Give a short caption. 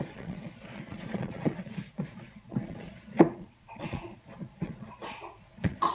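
Hands kneading wheat-flour roti dough in a plastic bowl: irregular soft thumps and rustling as the dough is pressed and turned.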